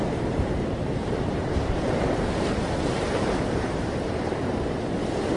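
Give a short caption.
Ocean surf washing onto a beach.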